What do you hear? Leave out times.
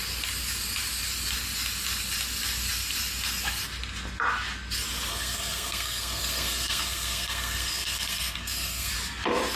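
Aerosol can of Rust Reformer spraying in long hissing passes onto a car's metal floor pan, with brief breaks between passes. Two sharp knocks.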